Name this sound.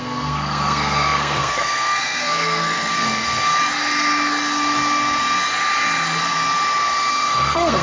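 vacuum cleaner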